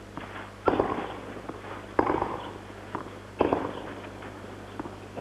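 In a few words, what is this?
tennis ball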